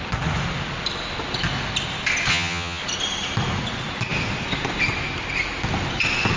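Basketball dribbled on a hardwood court, a series of irregular sharp bounces echoing in a large gym, the strongest about six seconds in, with short high squeaks of sneakers on the floor.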